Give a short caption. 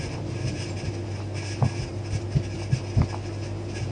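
Spatula stirring and scraping stiff, crumbly cheese-butter-flour dough in a plastic bowl, faint.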